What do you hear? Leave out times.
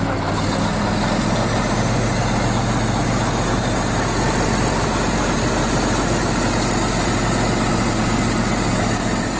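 Caterpillar D8K crawler bulldozer's diesel engine running steadily as the dozer moves.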